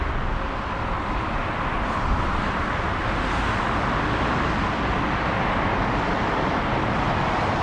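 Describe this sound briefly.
Jet engines of a China Airlines Airbus A320neo-family airliner running at taxi power.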